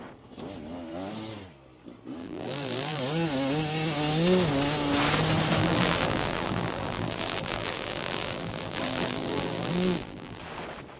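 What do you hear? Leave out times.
TM Racing enduro motorcycle engine heard from an onboard camera, revving up and down over and over as the rider accelerates, changes gear and backs off. It runs in loud pulls with brief quieter dips when the throttle closes.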